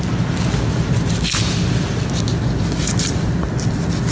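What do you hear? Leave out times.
Knife slicing through the fat of a slab of Japanese Black wagyu plate.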